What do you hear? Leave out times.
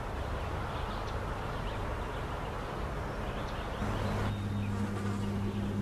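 A flying insect buzzing close to the microphone.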